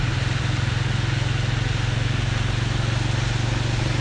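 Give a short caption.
Motorcycle riding along at a steady speed, heard from the bike itself, its engine a steady low drone under a rush of wind and wet-road hiss.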